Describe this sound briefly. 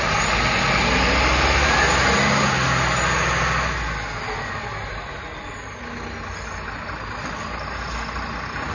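Iveco Stralis garbage truck's diesel engine running as the truck pulls forward, rising and falling with the throttle.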